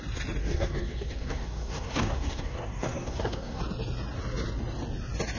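Denim fabric rustling and scrunching in the hands as a safety pin pulls elastic through bias-tape casings, with scattered soft clicks, a couple of them louder.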